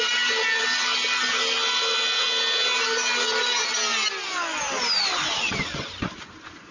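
Electric hand planer running at full speed as it is pushed along a wooden board, a steady high motor whine with the hiss of the cutter. About four seconds in it is switched off and its whine falls away over a second or so, followed by a few light knocks as it is set down.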